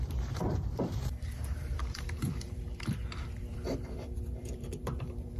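Light clicks and taps of hand work on an opened outdoor HVAC unit, with a sharper knock about two thirds of half a second in, over a low steady rumble. A faint steady hum comes in about a second in.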